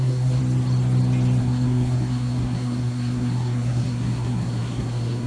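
A low steady hum that slowly fades, with a faint high chirp repeating about twice a second.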